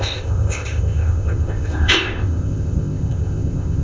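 Low, steady hum of air moving through an office HVAC system's ceiling supply diffusers, with a brief rustle about two seconds in.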